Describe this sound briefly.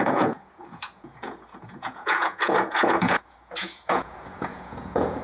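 Ratchet wrench on a long socket extension tightening the bolts of a steel antenna hood mount, giving a series of irregular clicks and knocks.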